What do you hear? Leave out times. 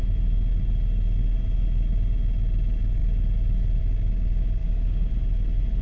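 Helicopter in flight heard from inside the cabin: a loud, steady low rumble of rotor and engine with a faint constant high whine over it.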